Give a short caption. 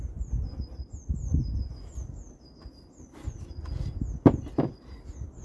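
Knife scraping and cutting through gasket paper on a wooden bench.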